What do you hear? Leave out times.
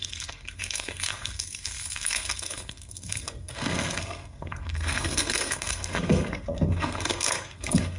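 Hands squeezing and kneading soaked, mushy Palmolive soap bars in a tub of soapy water: wet squishes and crunches.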